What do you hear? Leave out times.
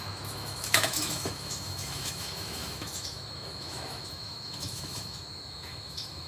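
Dishes being handled on a wooden table: scattered clicks and knocks.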